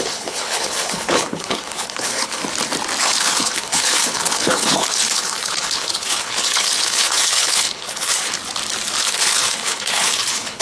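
Plastic bag crinkling and cardboard packaging rustling as a boxed amplifier is unpacked and lifted out, with a few sharp knocks from the cardboard flaps and box.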